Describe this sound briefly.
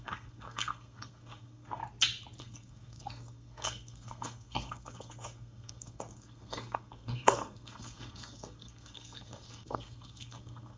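Wet chewing and mouth smacks of rice and chicken liver curry eaten by hand, mixed with the squelch of fingers working rice into gravy; a few sharper clicks stand out. A low steady hum runs underneath.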